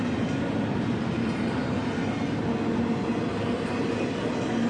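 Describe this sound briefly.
Double-stack intermodal container train rolling past: a steady, loud noise of the well cars' steel wheels running on the rails, with faint humming tones that waver slowly in pitch.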